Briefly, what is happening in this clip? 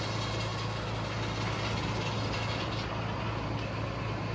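Frick sawmill running with a steady engine-like drone.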